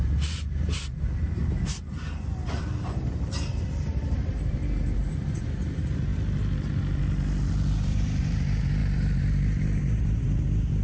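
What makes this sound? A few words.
car engine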